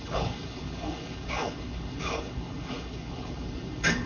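Ground beef sizzling faintly in a frying pan on the stove, with a spatula stirring it in three short strokes.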